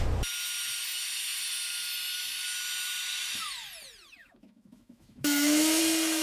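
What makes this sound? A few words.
power tools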